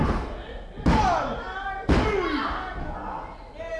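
A referee's hand slapping the wrestling-ring mat for a pinfall count: a softer thud, then two loud slaps about a second apart, with voices calling out after each slap.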